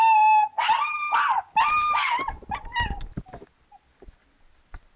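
Chinese crested dog howling: three drawn-out, high, wavering cries in the first two and a half seconds, trailing off into shorter whimpering yips, then a few faint knocks.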